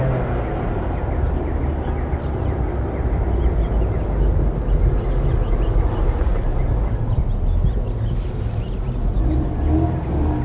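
Steady outdoor background ambience: a low, even rumble with no speech.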